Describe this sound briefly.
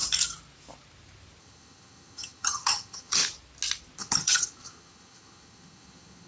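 Slime being squeezed out of plastic piping bags onto a dish of slime and foam beads.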